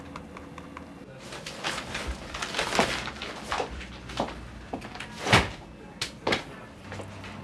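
Rustling and clatter of a plastic-wrapped bundle of paper files being handled, a run of short crackles and taps, then a sharp knock about two-thirds of the way through and two lighter knocks just after.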